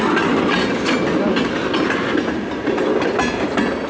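Tank cars of a freight train rolling past slowly as the train brakes to a stop, wheels clacking irregularly over the rail joints with short metallic squeals mixed in.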